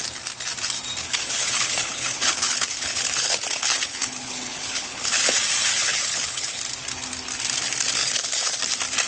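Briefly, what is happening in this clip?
Shark upright vacuum running with its wand on carpet, sucking up confetti and small hard debris: waves of crackling and rattling as the bits rush up the tube, over the motor's steady hum.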